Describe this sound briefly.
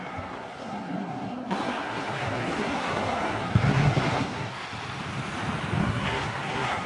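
Small sea waves washing in and out over a pebble beach, swelling and falling in several surges, with wind buffeting the microphone.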